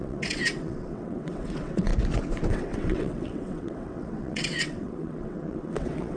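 Camera shutter sound, twice, about four seconds apart, as photos are taken of a sneaker. Light handling clicks come between the two shots.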